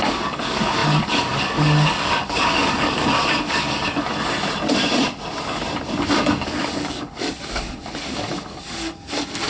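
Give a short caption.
Sewer inspection camera's push cable running through its reel as the camera is moved along the line: a continuous rubbing, scraping rustle with occasional sharp clicks.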